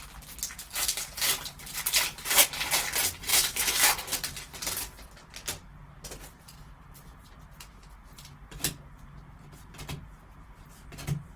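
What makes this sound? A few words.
card pack wrapper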